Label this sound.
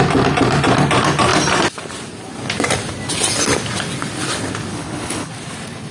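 door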